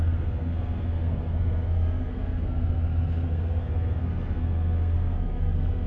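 Large helicopter running on the helideck with its rotors turning: a steady low drone with engine hiss over it.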